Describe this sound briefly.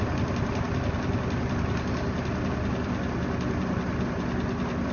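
Gorenje SensoCare front-loading washing machine running with a steady motor hum while its drum turns in heavy suds, the suds-lock condition.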